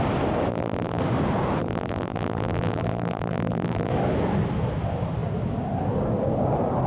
台東海濱公園, Taitung City - the waves
Waterfront Park, Beach at night, The sound of aircraft flying
Zoom H2n MS + XY